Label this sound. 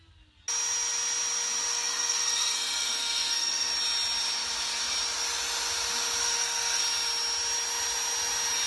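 rotary tool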